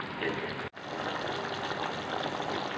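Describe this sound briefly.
Chicken curry gravy sizzling and bubbling in a nonstick pan as a steady hiss.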